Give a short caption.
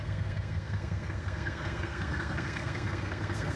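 Diesel locomotive engine running with a steady low rumble.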